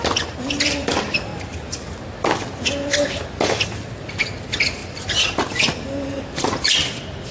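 Tennis rally on a hard court: a string of sharp pops of racket strings on the ball, roughly once a second, with short high squeaks of tennis shoes on the court between the shots.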